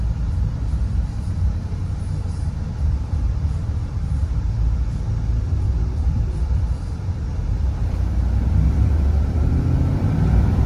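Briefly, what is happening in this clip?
Road and wind rumble inside a moving car with a window open, a steady low noise.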